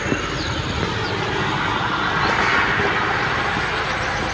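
Outdoor background hiss and rumble that swells and fades in the middle, with faint short falling chirps repeating high above it and two small clicks in the first second.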